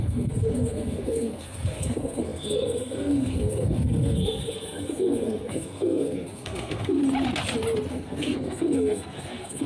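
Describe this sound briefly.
A flock of domestic pigeons cooing, many low coos overlapping one another, with a few short knocks among them.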